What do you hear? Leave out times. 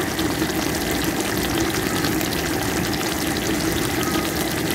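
Chicken tikka masala sauce simmering in a pan: a faint, steady bubbling sizzle, with a low steady hum behind it.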